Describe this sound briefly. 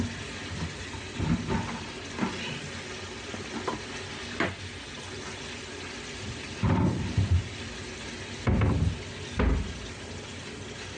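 Water running steadily from a kitchen tap, with scattered knocks and clatters of bowls and utensils being handled.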